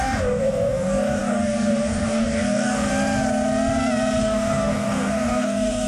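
Brushless motors of an FPV freestyle quadcopter whining with the throttle. The pitch drops about half a second in, then holds fairly steady with small swells.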